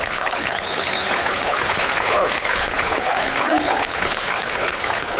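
A crowd of spectators applauding, many hands clapping unevenly, with voices calling out among the claps.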